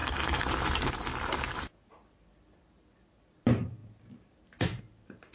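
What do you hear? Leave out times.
Soft tofu stew bubbling at a boil in a pot on a gas stove.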